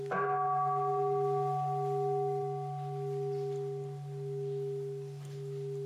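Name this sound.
bowl bell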